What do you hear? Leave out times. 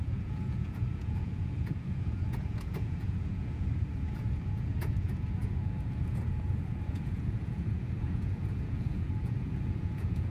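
Steady cabin noise inside a Boeing 787 airliner on final approach: a low rumble of engines and airflow, with faint thin tones and a few scattered small clicks.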